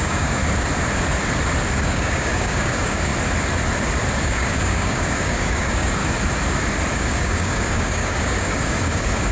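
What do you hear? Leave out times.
Steady, even rush of water pouring down the walls of the 9/11 Memorial's reflecting-pool waterfalls.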